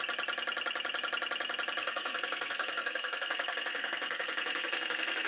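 Flame licker vacuum engine running fast and steadily while belt-driving a small generator: a rapid, even mechanical beat of about ten a second with a ringing tone over it.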